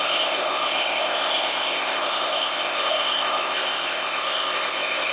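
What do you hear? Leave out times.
Wood-Mizer LT40 Wide portable band sawmill running steadily, its band blade cutting lengthwise through a log as the saw head travels along it.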